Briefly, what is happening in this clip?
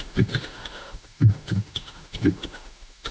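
Typing on a Das Keyboard 4 mechanical keyboard: irregular, faint keystrokes picked up by a dynamic USB microphone through NVIDIA RTX Voice noise suppression set at about two-thirds. The loud dehumidifier fan noise is stripped out, leaving the clicks with silent gaps between them.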